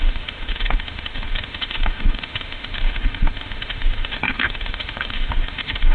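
Footsteps walking on a dry, leaf-littered dirt trail: irregular crunching and light clicks, with a soft low thump at each step, roughly two a second.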